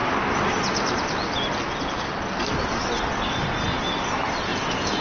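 Small birds chirping over steady outdoor background noise: a quick run of high chirps about half a second in, then thin high whistles. A few faint clicks sit among them.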